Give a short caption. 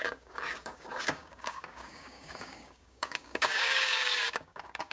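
Cordless driver running briefly as it backs out a screw on a kydex holster.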